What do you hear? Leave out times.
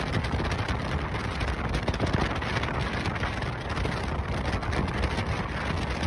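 Steady wind noise on the microphone over the road and engine noise of a moving car.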